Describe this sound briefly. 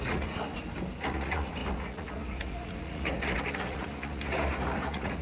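Caterpillar 320D excavator's diesel engine running steadily under load, with scattered sharp knocks and scrapes of rock against the steel bucket as it digs among boulders.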